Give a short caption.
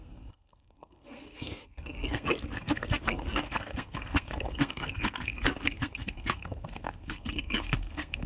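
Close-miked wet chewing of braised kimchi, pork belly and rice: dense sticky, squishy mouth clicks with occasional crunches.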